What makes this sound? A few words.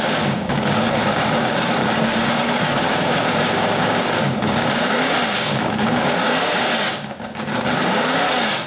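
car engine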